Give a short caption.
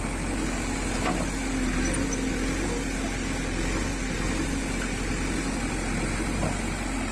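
JCB 3DX backhoe loader's diesel engine running steadily while the backhoe arm digs soil.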